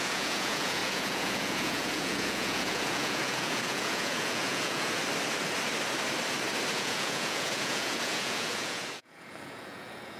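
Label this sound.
river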